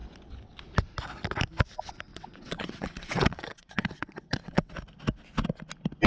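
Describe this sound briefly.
A hand handling an action camera and its mount right at the microphone: irregular clicks, taps and rubbing.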